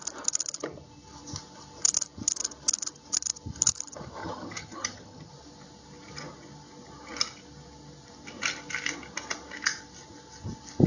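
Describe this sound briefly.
Irregular light metal scraping and clicking as a small hand tool is worked against the rivet of a diecast toy car's metal base, opening it by hand without a drill.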